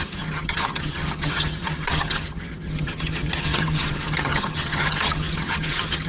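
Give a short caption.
US dollar bills being counted by hand: a continuous run of quick, irregular paper flicks and rustles as the bills are thumbed off a wad one after another, over a low steady hum.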